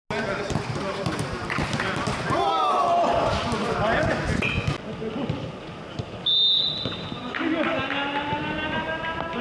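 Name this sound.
football training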